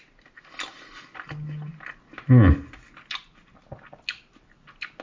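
A man's wordless vocal sound about two seconds in: a brief low hum, then a louder voiced sound, among scattered soft clicks and small mouth and handling noises.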